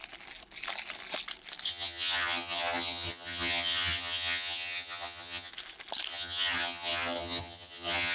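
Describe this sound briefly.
Foil wrappers of Bowman jumbo baseball-card packs crinkling and tearing as the packs are ripped open and handled.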